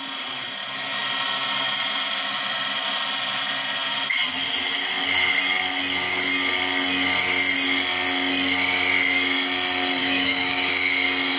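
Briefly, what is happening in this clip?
CNC milling machine's end mill cutting a circular pocket in an aluminium plate by circular interpolation: a steady, high-pitched cutting whine over the spindle's hum.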